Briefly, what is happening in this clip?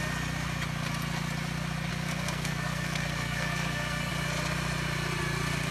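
Small powered tiller-cultivator's engine running steadily while its tines churn through garden soil.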